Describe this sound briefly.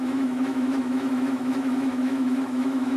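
Belt-driven test rig of a homemade generator, a washing-machine-type stator in a trailer drum hub, running steadily at about 400 RPM under load from grid-tie inverters. A loud, steady howl with one strong hum tone that holds constant.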